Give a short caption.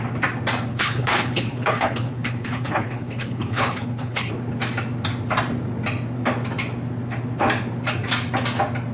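LG Mega Capacity clothes dryer running with a load of stuffed animals: a steady low hum from the drum and motor under a constant irregular patter of clicks and knocks as the load tumbles and drops inside the drum.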